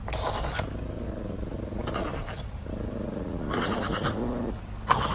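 Chihuahua growling low and continuously, with rasping breaths in between. The growl turns louder suddenly about four and a half seconds in.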